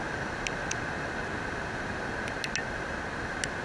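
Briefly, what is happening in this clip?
Steady hiss with a faint high whine from a landed quadcopter's onboard camera, its rotors not running, broken by scattered sharp ticks.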